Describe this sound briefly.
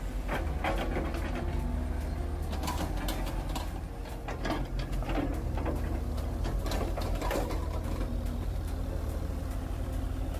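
Two mini excavators' diesel engines running steadily while they dig, with a few sharp clanks from the buckets and arms working the mud.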